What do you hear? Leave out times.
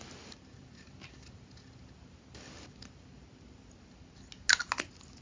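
Scattered sharp clicks and snaps of small plastic containers and add-ins being handled and opened over trays of glossy slime, a dozen or so in short clusters with quiet stretches between.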